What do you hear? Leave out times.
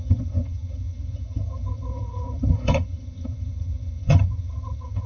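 Sharp knocks and bumps on wood among nesting straw.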